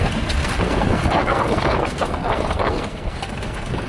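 Off-road jeep driving over a rocky dirt track, heard from inside the vehicle: a continuous low engine and road rumble with irregular knocking and rattling as it jolts over the stones.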